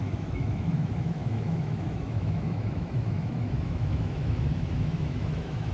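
Surf breaking on a sandy beach: a steady, loud wash of waves with a deep rumble, broken by a brief dropout just after the start.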